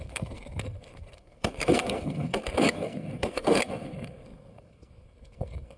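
Shotgun fired three times about a second apart at a flock of ducks flushing off the pond, with a rush of wingbeats and splashing around the shots.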